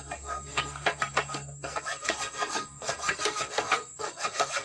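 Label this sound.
wood scraping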